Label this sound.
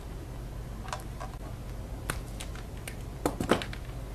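hand tools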